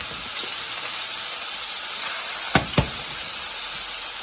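Flour-dredged flounder fillets sizzling as they fry in a stainless steel skillet, a steady hiss. A spatula knocks against the pan once at the start and twice in quick succession a little past the middle, the loudest sounds.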